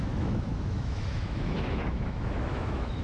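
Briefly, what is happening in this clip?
Steady road and traffic noise heard from a vehicle moving along a road, a low rumble throughout.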